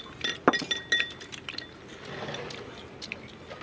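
Chopsticks clinking against small ceramic rice bowls: several ringing clinks in the first second and a half, then lighter scattered taps.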